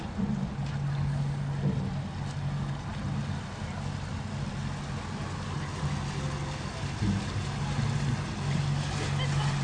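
Low, steady hum of a motor cruiser's engine running at slow speed on the river, swelling and easing every second or two, over a light hiss of wind and water.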